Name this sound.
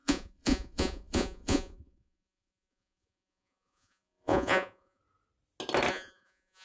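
hammer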